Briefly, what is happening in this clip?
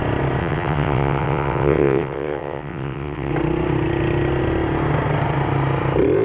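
Two small Honda street motorcycles running together at riding speed, engine note rising and falling several times as the throttle opens and closes.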